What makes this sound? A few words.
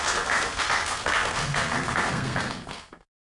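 applause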